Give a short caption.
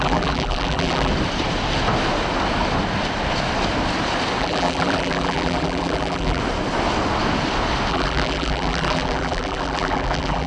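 Heavy wind buffeting the microphone over water rushing and splashing along the hull of a small racing sailboat driving through choppy water in gusty wind.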